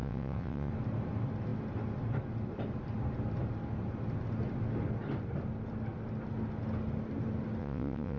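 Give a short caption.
A 117-series electric train's DC traction motors running loud under the floor, heard from inside the passenger car, over a steady rumble of wheels on rail with a few short clicks of rail joints.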